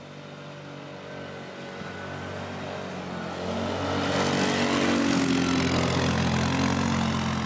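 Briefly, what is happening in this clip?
Polaris 6x6 ATV engine running as the machine works back and forth, its pitch rising and falling with the throttle.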